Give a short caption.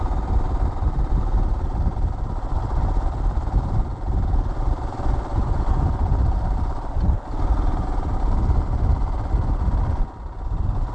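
Motorcycle engine running steadily while riding along.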